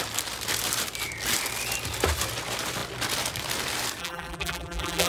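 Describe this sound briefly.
Plastic packaging crinkling and rustling in the hands as a poly mailer is pulled open and items in clear plastic bags are unwrapped.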